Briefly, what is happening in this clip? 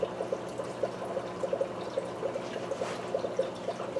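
Aqueon 75 hang-on-back aquarium filter running, its outflow splashing and trickling steadily into the tank water over a faint steady low hum.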